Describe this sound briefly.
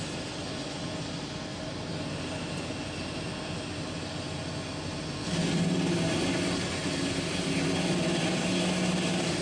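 Metal-cutting band saw running with a steady motor hum.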